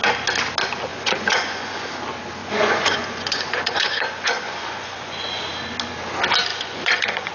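Sharp metal clicks and clinks of a wrench on a C722 hand tool's hex, coming in three short clusters as the wrench is worked to set a 3/8-16 Plusnut.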